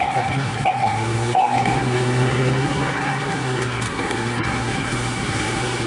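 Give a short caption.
Street traffic with a police SUV's engine running as it pulls away.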